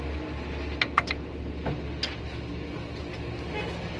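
A few sharp, light metal clicks and taps, close together, as the camshaft timing gear and the parts around it are handled and turned by hand during cylinder-head reassembly. A steady low hum runs underneath.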